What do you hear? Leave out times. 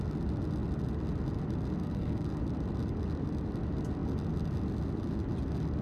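Passenger-cabin noise of a Boeing 737-8 MAX airliner: a steady, deep rumble of the engines and the air rushing past the fuselage, with no change in pitch or level.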